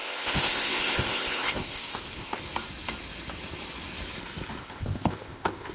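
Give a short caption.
Spaghetti sizzling and bubbling in a hot aluminium pan of butter and oil over a high gas flame as ladled pasta water hits it, while a wooden spoon stirs and taps against the pan.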